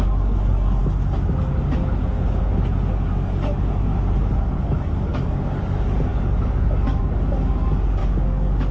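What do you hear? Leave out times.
Fishing boat's engine running steadily underway: a loud, even, low drone.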